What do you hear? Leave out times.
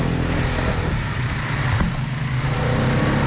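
ATV engine running steadily under way, heard from aboard the machine.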